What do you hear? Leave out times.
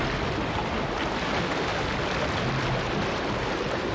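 Sea ambience: a steady rushing wash of ocean water and wind, with a few brief splashes.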